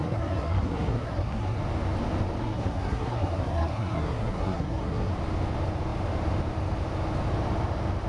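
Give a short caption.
Cabin noise of a New Flyer Xcelsior XN60 articulated bus cruising at highway speed: a steady low drone from its Cummins ISL engine mixed with road and tyre noise.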